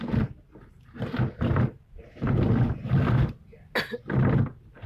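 Wordless vocal bursts, about eight short loud shouts or growls in quick succession, with a sharp knock about four seconds in.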